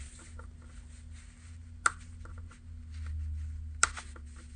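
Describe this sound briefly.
Light handling clicks at the charging port of a Rad Power Bikes e-bike battery as a charger's barrel plug is brought to it.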